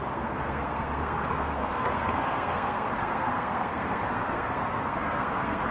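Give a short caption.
Road traffic on a multi-lane highway: a steady wash of tyre and engine noise from passing cars, with no single vehicle standing out.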